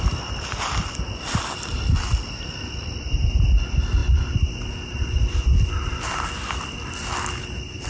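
Footsteps of a person walking outdoors, about one every half second or so, over a steady high trill of night insects such as crickets. Low rumbling on the microphone swells in the middle.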